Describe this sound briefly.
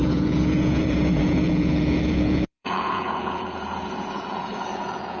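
Diesel engine of a tracked, remote-controlled hydraulic power pack running steadily, broken by three abrupt cuts between clips.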